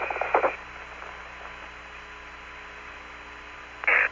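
Steady hum and hiss of the Apollo 16 air-to-ground radio link between transmissions. A short burst of crackling comes right at the start, and another brief burst of radio noise about four seconds in.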